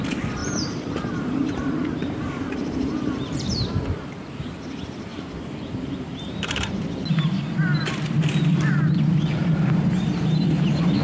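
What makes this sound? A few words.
bird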